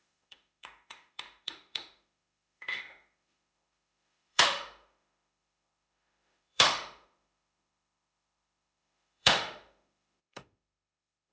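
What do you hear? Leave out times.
Hammer blows.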